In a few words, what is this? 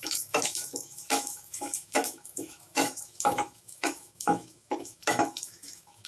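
spatula stirring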